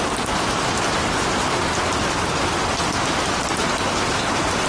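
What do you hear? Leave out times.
Gentle rain falling steadily: an even hiss with many small, sharp drop ticks scattered through it.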